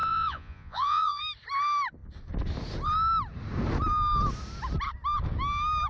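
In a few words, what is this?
screaming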